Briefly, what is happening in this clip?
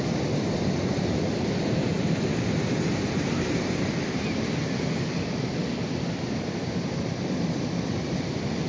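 Steady rushing wash of sea surf mixed with wind, an even noise with no distinct events.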